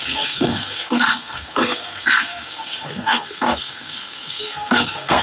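Sliced onions, tomatoes and whole green chillies sizzling in oil in a frying pan. A metal slotted spatula stirs them, scraping and knocking against the pan several times at irregular intervals.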